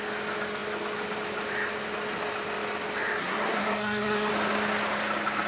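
Car engine idling in neutral with a steady hum, growing slightly louder for a moment past the middle.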